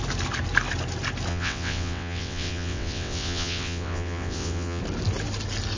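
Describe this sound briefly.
Water spraying from a hose wand onto a golf cart's wheel and plastic body panels and splashing off onto wet concrete, with a steady low hum underneath.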